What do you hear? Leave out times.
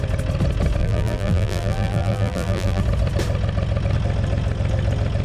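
UTB 445 tractor's four-cylinder diesel engine running while the tractor is driven, heard from the cab.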